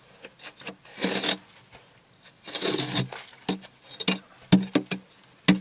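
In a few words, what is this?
digging tool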